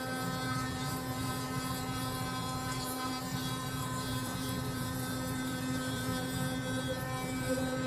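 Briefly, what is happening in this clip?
Children's electric toothbrush running with a steady hum while brushing a child's teeth.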